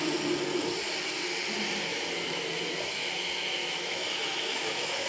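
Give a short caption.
Countertop blender, not a high-speed model, running steadily as it purées raw potatoes, onion and eggs into a smooth batter.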